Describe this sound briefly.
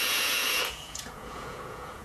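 A puff on a Vaporesso Armour Pro vape kit.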